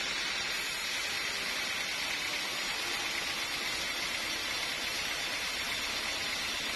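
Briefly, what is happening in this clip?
Band sawmill cutting lengthwise through a teak log: a steady, unbroken noise from the blade running through the wood and the mill's motor, with no pauses.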